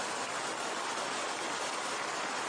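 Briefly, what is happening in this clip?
Steady wind and road rush over the microphone of a camera mounted on a BMW adventure motorcycle under way, with a faint engine hum underneath.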